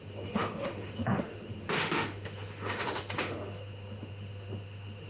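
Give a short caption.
Kitchen knife knocking on a plastic cutting board as green apples are cut, a handful of sharp knocks.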